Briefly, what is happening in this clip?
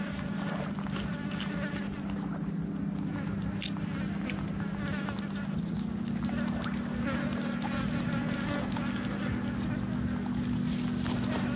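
Flies buzzing around a dead fish close to the microphone, a steady drone.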